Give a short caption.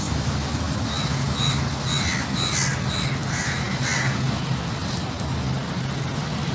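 Crows cawing in two short series of repeated calls.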